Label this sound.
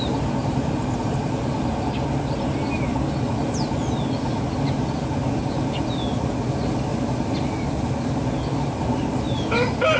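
rooster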